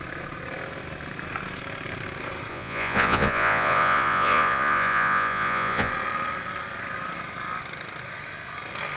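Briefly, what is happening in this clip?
Sport quad (ATV) engines revving and running on sand, loud and close as if from the rider's own machine, the pitch rising and falling again and again.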